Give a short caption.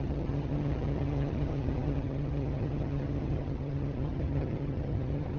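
John Deere 9400 Maximizer combine running under load while shelling corn, heard from inside the cab: a steady drone with a constant hum over a dense low rumble. The operator takes heavy rumbling like this as the sign of good corn going through the machine.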